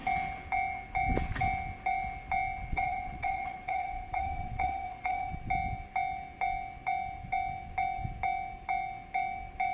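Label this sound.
level crossing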